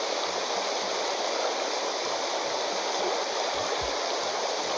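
Steady rushing hiss of an indoor diving-pool hall's ambience, with no voices over it.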